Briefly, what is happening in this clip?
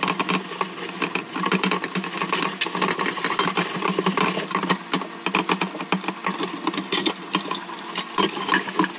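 Stainless steel pots being scrubbed by hand in a stainless steel sink: many irregular metallic clanks, knocks and scraping rattles over a steady low hum.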